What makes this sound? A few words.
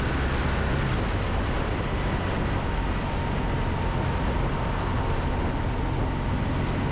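motorcycle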